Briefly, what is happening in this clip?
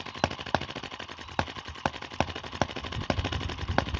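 Microcosm M25 model four-stroke sideshaft hit-and-miss gas engine running, a quick train of sharp pops from its firing and valve gear at an uneven beat.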